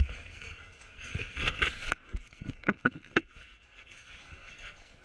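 Horse-drawn carriage rolling over cobblestones: hooves clopping and wheels rattling, with a run of sharp knocks in the middle. Voices of people on board can be heard.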